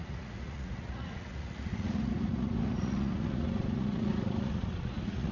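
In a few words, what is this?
motorcycle traffic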